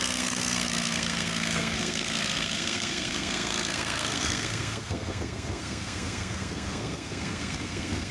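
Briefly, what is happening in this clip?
Messerschmitt Bf 109's Daimler-Benz DB 601 inverted V12 engine running on the ground with its propeller turning, a loud steady drone.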